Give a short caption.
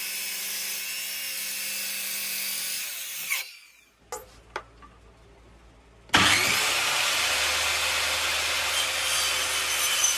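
Electric saw cutting hardwood in two passes: a few light taps and clicks.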